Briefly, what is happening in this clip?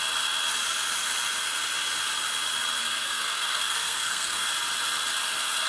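Band saw running and cutting through a block of Douglas fir 4x4, a loud, steady whine with a few fixed tones.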